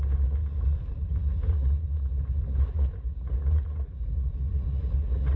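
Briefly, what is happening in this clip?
Volkswagen T3 van driving, heard from inside the cabin: a steady low rumble of engine and road noise, with a few brief clicks.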